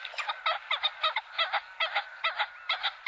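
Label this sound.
goose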